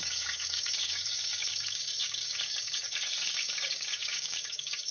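Ghee melting and sizzling in a hot aluminium pot as a steel spoon stirs it around the bottom, a steady high hiss. There is a single spoon knock against the pot right at the start.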